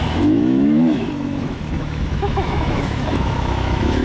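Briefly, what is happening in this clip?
Husqvarna TE300 two-stroke dirt bike engine under riding throttle, revs rising and falling.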